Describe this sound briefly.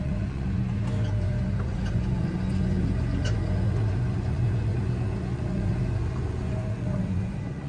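Massey Ferguson tractor's diesel engine running steadily, heard from inside the cab.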